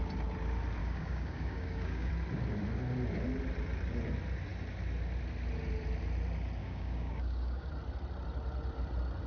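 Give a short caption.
Diesel engines running with a steady low rumble: a Hyundai Robex 1300W wheeled excavator loading earth and a tractor pulling a loaded trolley.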